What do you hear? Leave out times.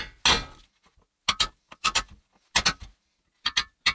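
Ball-peen hammer striking a punch held against a rusty metal radiator fan shroud to knock out its flaps. The blows are sharp.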